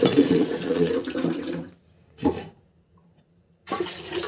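Spoon stirring thick idli batter in a steel bowl: wet slopping and squelching. It breaks off into silence about two seconds in, with one short sound in the gap, and starts again near the end.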